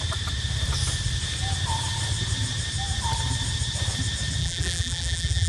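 Forest ambience: a steady high drone of insects, with a bird repeating a short two-note call, a low then a higher note, a few times. A low steady rumble lies underneath.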